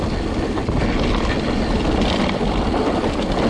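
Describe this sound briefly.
Mountain bike descending a dirt trail: wind buffets the microphone while the tyres run over the ground and the bike rattles with many small clicks and knocks.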